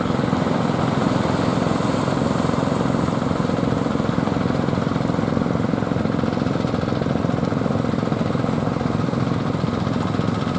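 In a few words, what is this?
boat engine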